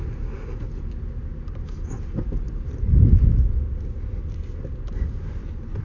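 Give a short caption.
Scattered clicks, knocks and scrapes as a loosened steering column and its trim are shifted by hand.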